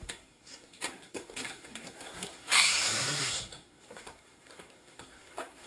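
Footsteps and knocks as a large cardboard box holding a heavy 10 kg chocolate block is handled and lifted. About two and a half seconds in comes the loudest sound, a rushing scrape of cardboard lasting about a second, with a low grunt of effort rising and falling under it.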